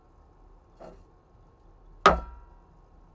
Sound effects > Objects / House appliances
A metal bucket picking up and putting down.